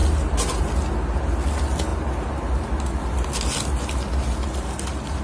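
Handling sounds of a fried-chicken burger: scattered soft clicks and crinkles as it is lifted, set down on its paper wrapper and pressed on the bun, over a steady low hum.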